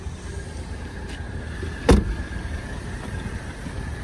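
A car's rear passenger door shut once, a single solid thud about two seconds in, over a steady low background noise.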